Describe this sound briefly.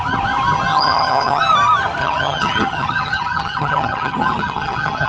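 Emergency vehicle siren sounding in a fast yelp, warbling rapidly and steadily.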